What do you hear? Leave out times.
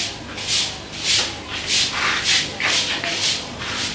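A short, handleless straw broom sweeping a cement floor.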